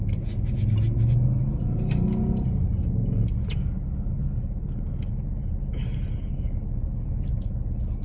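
Steady low rumble inside a car cabin, with scattered small clicks and rustles of hot wings and a ranch cup being handled and eaten.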